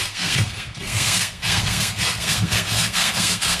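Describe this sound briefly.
A rag soaked in acetone is wiped hard back and forth along a strip of Mycell PVC foam board to clean off dust before bonding, in quick repeated rubbing strokes.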